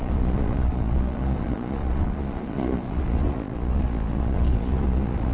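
Electric train running on the rails, heard inside the driver's cab: a steady low rumble of wheels and running gear, with a couple of light clicks near the end.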